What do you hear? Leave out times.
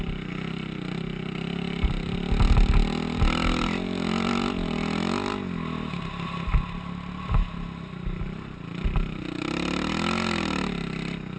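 Off-road vehicle's engine running hard and revving up and down while riding over sand dunes and a rough dirt track, with low thumps and rattles from the bumpy ground.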